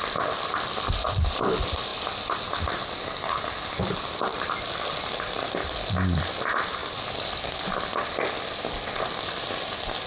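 Pieces of gurnard, skate and small scorpionfish, bones and all, sizzling steadily in olive oil in a wide pan as they slowly brown. Over it, a scatter of short sharp clicks and taps from a knife on the cutting board as a cuttlefish head is cut and cleaned.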